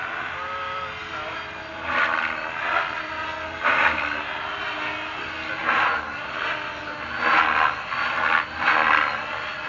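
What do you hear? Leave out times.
Align T-Rex 550 electric RC helicopter flying, its motor and rotor giving a steady whine that rises and falls in pitch as it moves.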